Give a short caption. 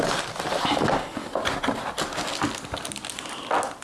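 Plastic bag crinkling and cardboard packaging rustling as a bagged cable and its cardboard insert are handled, with a few sharper clicks among the crackle.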